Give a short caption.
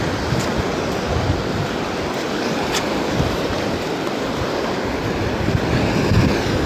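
Small sea waves washing steadily over a flat rocky shore shelf, a continuous hiss of surf, with light wind buffeting the microphone.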